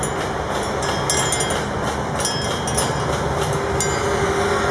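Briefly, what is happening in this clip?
Street traffic noise.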